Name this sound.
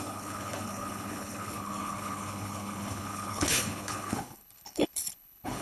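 water pump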